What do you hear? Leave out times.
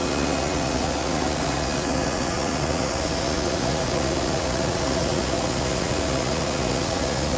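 Steady whirring hum of a powered-up Okuma MA-50HB CNC horizontal machining center, heard inside its open electrical cabinet, with a few steady tones over an even hiss.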